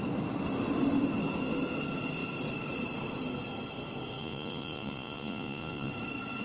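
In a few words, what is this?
train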